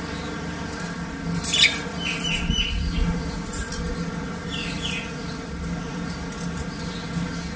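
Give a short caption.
Budgerigars chirping in short, scattered calls, answering neighbouring parrots. A steady low hum runs underneath.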